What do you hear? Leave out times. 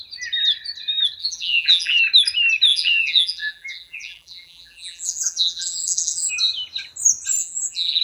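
Garden songbirds singing.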